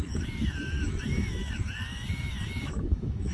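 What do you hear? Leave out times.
Whine of a 1/16-scale RC excavator's electric hydraulic pump, its pitch dipping and recovering again and again as the boom and bucket work.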